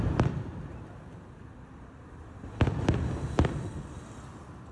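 Distant aerial firework shells bursting: two bangs right at the start, then three more in quick succession about three seconds in, each trailing off in a low rumble.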